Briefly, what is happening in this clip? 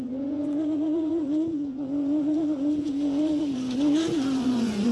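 Off-road race buggy's engine at high revs, passing at speed: the engine note wavers high as it approaches, drops as the buggy goes by and holds lower as it pulls away.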